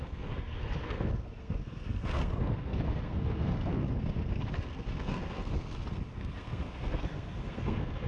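Wind rushing over the action camera's microphone as a mountain bike rolls fast down a hard-packed dirt trail, with tyre noise and scattered knocks and rattles from the bike over bumps.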